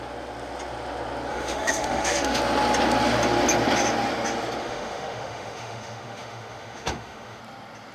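British Army Jackal reconnaissance vehicle driving past, its diesel engine and tyres swelling to a peak about two and a half to three and a half seconds in and then fading away. A single sharp knock comes about six and a half seconds in.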